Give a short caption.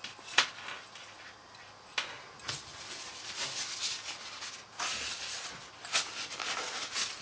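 Handling of a CPU cooler and PC power cables.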